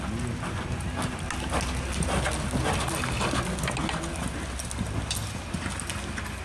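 Hoofbeats of a reining horse loping on soft arena dirt, an uneven run of muffled strikes with a sharp click about a second in, over a steady low hum.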